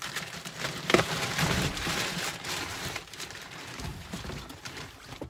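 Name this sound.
bubble wrap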